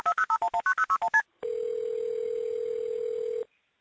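Telephone keypad touch-tones: a quick run of about a dozen dialing beeps. Then a single steady ring tone on the line for about two seconds, cut off sharply.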